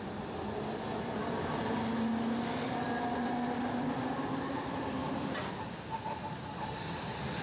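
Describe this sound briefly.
Alexandria Raml electric tram passing by on its rails: the rumble of wheels and running gear.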